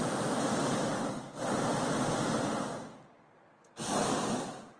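Hot air balloon's propane burner firing in blasts: a long blast that breaks briefly about one and a half seconds in and runs on to about three seconds, then a short blast just under a second long about four seconds in, each cutting off sharply.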